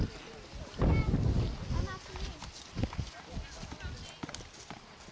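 Pony's hooves thudding on grass turf at a canter, irregular dull beats, with a louder low rumble about half a second in.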